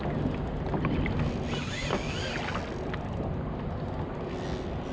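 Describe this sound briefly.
Wind buffeting the microphone and water moving around a kayak hull in a steady noisy rush.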